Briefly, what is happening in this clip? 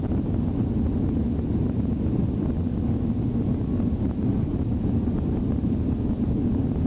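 Steady cabin noise of a jet airliner on the ground, heard from a window seat: engines running and air rushing, a low, even rumble that holds level throughout.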